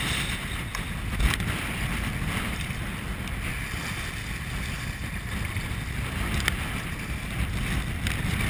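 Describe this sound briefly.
Strong wind, about 25 knots, buffeting the kayak camera's microphone, over the steady hiss and slosh of choppy water around a sea kayak's hull, with a brief knock now and then.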